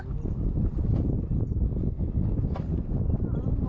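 Wind rumbling on the microphone of a moving motorcycle, with the bike's engine underneath. A short wavering high-pitched sound comes right at the start and another near the end.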